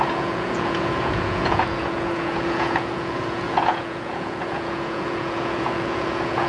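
Steady hum and rumble of running machinery, with a few short faint higher sounds at roughly two-second intervals.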